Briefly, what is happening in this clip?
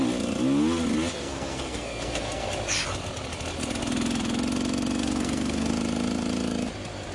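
Dirt bike engine heard from on the bike as it is ridden over a dirt trail, revving up and down in several sweeps.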